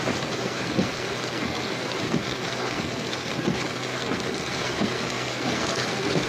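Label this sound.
rain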